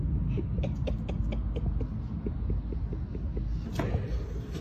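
A French bulldog gives short whines as it paws up at a cat. A run of soft quick clicks follows, then a brief noisy burst about three and a half seconds in as the cat swipes down at the dog.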